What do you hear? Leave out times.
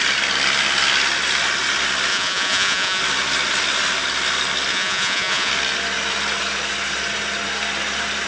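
Outrigger boat under way: its engine runs with a steady drone beneath a constant rush of wind and water.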